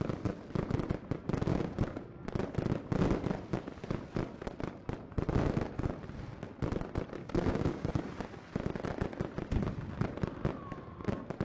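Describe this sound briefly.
Fireworks and firecrackers going off all around in a dense, unbroken barrage of bangs and crackling.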